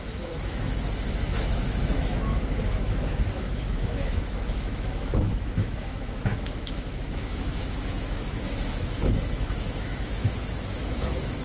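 Audi Q7 SUV pulling up and running with a low steady rumble, with two sharp knocks about five and a half and nine and a half seconds in, among voices nearby.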